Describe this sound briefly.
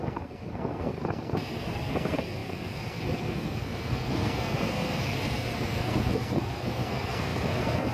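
Ferry engine droning steadily with a constant low hum, under wind buffeting the microphone and rushing sea water.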